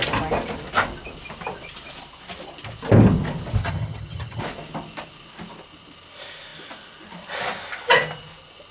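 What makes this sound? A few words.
horse hooves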